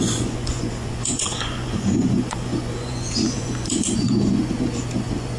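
Sharp computer mouse clicks: two close together about a second in, one more a little later, and another close pair about four seconds in, over a low steady hum.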